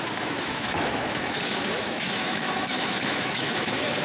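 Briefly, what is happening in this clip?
Roller skis rolling and clattering on a hard rink floor, their wheels giving a steady rolling noise broken by many sharp taps and knocks as the skis are set down and stepped through an agility course.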